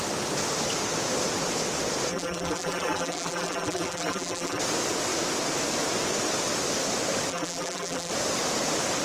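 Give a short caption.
Muddy flash-flood river water rushing steadily in churning rapids as it pours through a breached earthen embankment.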